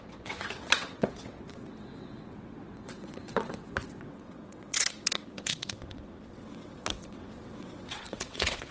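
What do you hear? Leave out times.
A cardboard iPhone 12 Pro Max box being handled and opened on a wooden desk: scattered taps, knocks and rustles.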